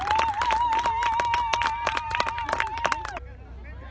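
Sideline spectators clapping rapidly while one person holds a long, high cheer for a shot on goal, both stopping about three and a half seconds in; faint crowd chatter follows.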